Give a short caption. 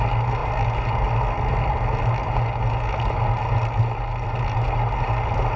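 Steady wind rush and road rumble picked up by a handlebar-mounted GoPro Hero 4 on a bicycle riding along a paved street, loud and unbroken.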